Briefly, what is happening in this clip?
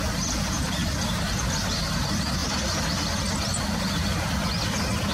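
Riverside ambience: a steady low background hum with many faint, short, high-pitched bird calls scattered throughout.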